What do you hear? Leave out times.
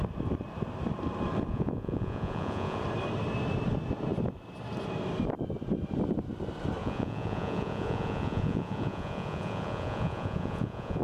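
2012 Versatile 450 four-wheel-drive tractor's diesel engine running as the tractor drives and turns.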